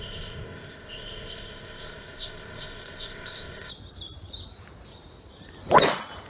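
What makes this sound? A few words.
golf club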